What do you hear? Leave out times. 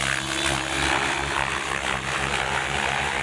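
Gaui X7 RC helicopter flying hard 3D aerobatics at high head speed: the main rotor's steady blade chop and whoosh swells and eases as it flips and tumbles.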